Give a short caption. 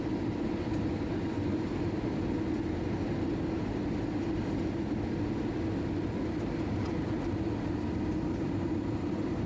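Cabin noise of an Airbus A320-232 heard from a window seat beside its IAE V2500 engine: a loud steady hum of engines and airflow on final approach.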